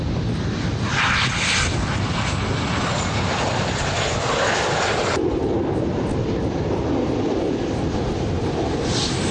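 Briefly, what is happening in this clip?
Dassault/Dornier Alpha Jet twin Larzac turbofan engines running: a continuous jet rush with a faint high whine.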